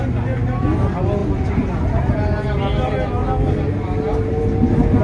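Suburban electric local train running, a steady rumble with a low hum, heard from its open doorway, with people talking over it.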